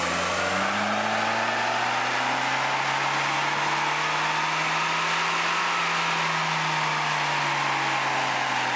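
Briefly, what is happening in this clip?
Volkswagen Passat estate's engine under load on a chassis dynamometer.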